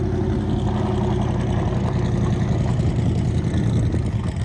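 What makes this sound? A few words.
car engine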